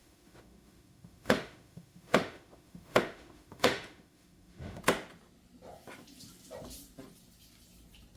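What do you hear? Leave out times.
Kitchen knife chopping peeled turnip on a plastic cutting board: irregular sharp knocks of the blade against the board, sometimes in quick runs, with short pauses between.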